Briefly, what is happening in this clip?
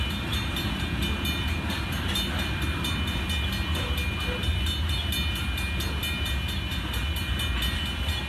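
Freight train of covered hopper cars rolling steadily past at a grade crossing: a continuous rumble and rattle of steel wheels on the rails, unchanging throughout.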